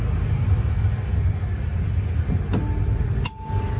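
Steady low rumble, with two sharp clinks about three quarters of a second apart near the end; the second is the louder and rings on one note for a moment.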